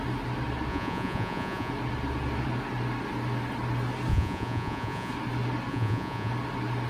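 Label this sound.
room hum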